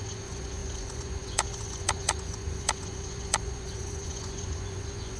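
Five short, sharp computer mouse clicks, spread over about two seconds from one and a half seconds in, over a steady low hum.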